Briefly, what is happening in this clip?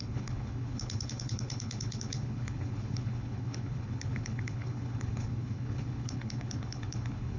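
Button clicks of a Fire TV Stick remote navigating the on-screen keyboard: scattered single clicks.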